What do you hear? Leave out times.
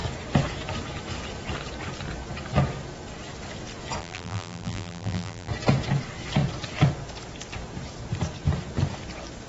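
Silicone spatula stirring and scraping a thick fritter batter in a stainless steel mixing bowl.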